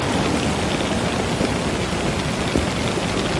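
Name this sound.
floodwater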